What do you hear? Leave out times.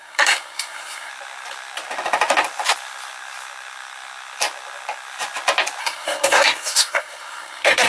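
Hammer striking a wood chisel to chop a notch in a softwood block.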